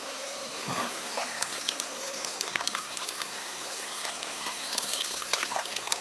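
Water dripping and trickling from wet cupped hands holding tadpoles, many small drips that grow busier toward the end, over the faint flow of a river.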